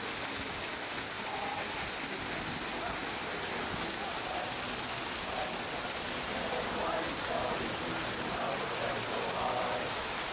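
Steady rushing splash of the memorial's fountains under the chatter of a crowd; a men's barbershop chorus starts singing right at the end.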